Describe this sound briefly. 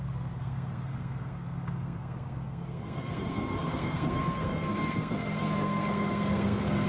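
Kamov Ka-26 helicopter with its two nine-cylinder Vedeneyev M14V-26 radial engines and coaxial rotors.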